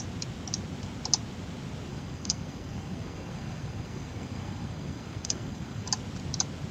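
About ten faint computer mouse clicks over near-silent room tone. They come in a quick run at the start, then a pause of a few seconds, then another group near the end.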